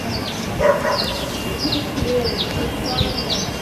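Small birds chirping repeatedly, short high chirps that drop in pitch, two or three a second, with a brief lower call about a second in.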